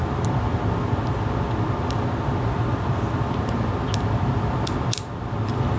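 Light metallic clicks of cartridges and the cylinder of a Smith & Wesson J-frame .38 Special revolver being handled, with one sharp click about five seconds in as the cylinder is closed, over a steady low background hum.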